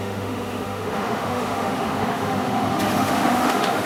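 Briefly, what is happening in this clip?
Pot of peas in broth simmering on the stove with a steady bubbling.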